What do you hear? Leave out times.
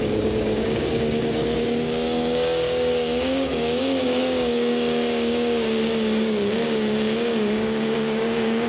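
Pulling vehicle's engine at full throttle under load, its pitch wavering up and down.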